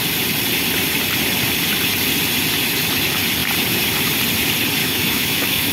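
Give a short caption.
Muscovy duck dabbling its bill in a shallow muddy puddle, with chickens pecking feed from a plastic tray: scattered soft wet clicks and small splashes over a steady faint hiss.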